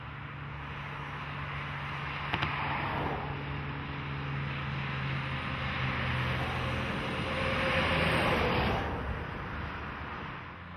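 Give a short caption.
Heavy diesel trucks and cars going by on a highway: a steady engine drone under the rush of tyres.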